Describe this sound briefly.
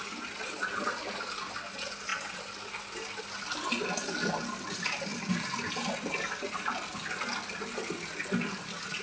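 Water splashing and churning steadily at the surface of a pond packed with fish, with many small splashes.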